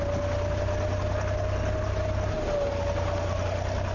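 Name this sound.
boat engine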